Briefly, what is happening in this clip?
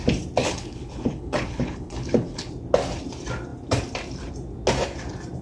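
Ritz crackers being crushed by hand in a plastic container.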